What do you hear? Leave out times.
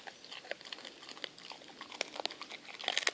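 An Appenzell Mountain Dog x Stabijhoun cross chewing a raw rabbit head close up. Irregular wet chewing and crunching of bone.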